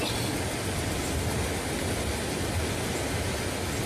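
Steady outdoor background noise: a low, unsteady rumble with a hiss above it, and a faint click about a quarter of a second in.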